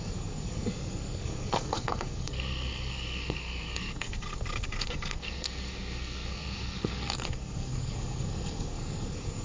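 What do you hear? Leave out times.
Scattered sharp clicks and knocks of steel hemostat forceps gripping and prying barnacles off a sea turtle's underside.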